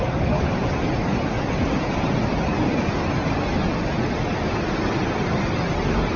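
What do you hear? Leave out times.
Fast mountain river rushing through rapids over rocks.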